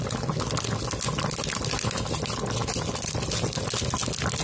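Chicken curry simmering in a kadhai, its bubbles popping and spitting in quick, irregular crackles that come thicker after about a second in, over a low steady hum.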